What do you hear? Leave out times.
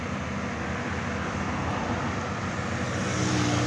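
Road traffic passing close by: cars, vans and decorated diesel trucks drive past.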